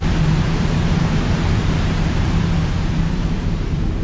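Steady rushing of a forest stream's flowing water, cutting in suddenly out of dead silence just after the start.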